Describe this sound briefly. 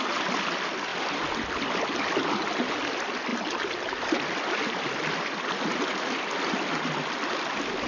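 Fast river current rushing and splashing around a wading angler's legs: a steady wash of moving water.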